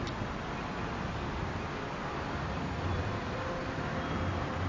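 Steady road-traffic noise: a continuous rush with a low rumble underneath.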